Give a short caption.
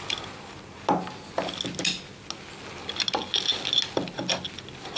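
Scattered light metallic clinks and knocks of engine parts and tools being handled while a scooter engine's top end is reassembled.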